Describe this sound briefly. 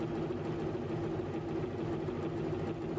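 TEM18DM shunting diesel locomotive idling at a standstill: a steady, even diesel drone with a strong constant hum.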